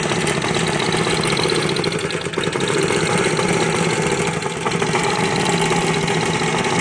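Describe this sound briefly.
1948 Qualcast cylinder mower's two-stroke engine running, back in use after 20 years unused.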